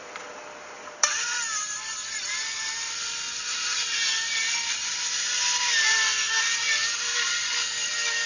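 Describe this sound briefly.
Handheld electric circular saw running and cutting through a thin board sheet, with a steady motor whine.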